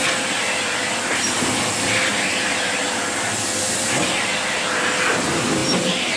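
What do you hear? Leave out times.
Vacuum cleaner running steadily with its metal wand held against a cat's fur: an even suction hiss with a steady tone that wavers slightly as the wand moves.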